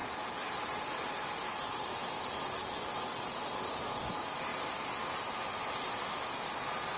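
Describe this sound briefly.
Tiernay small gas turbine engine running steadily at speed: a loud, even high-pitched whine and hiss with a thin, very high steady tone over it.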